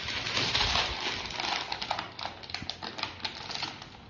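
Plastic sugar packet crinkling and crackling as it is handled, with a burst of dense crackle at first and then scattered sharp crinkles while its corner is bitten to tear it open.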